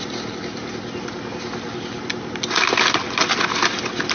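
Dry leaves crackling and rustling for about a second and a half, starting about two and a half seconds in, as a baby macaque moves on the leaf litter. A steady low hum sits underneath.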